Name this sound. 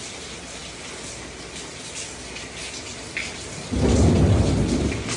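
thunderstorm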